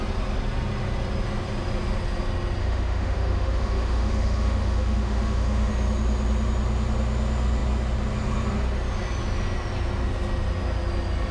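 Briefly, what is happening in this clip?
LGMG CMT96 off-highway dump truck's diesel engine running steadily under way.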